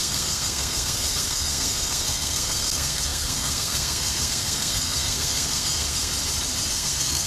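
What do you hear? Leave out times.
Steady machinery noise of a steamship's boiler room.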